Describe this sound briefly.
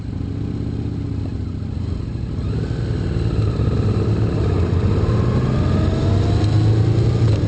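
Motorcycle engine heard from on board the bike.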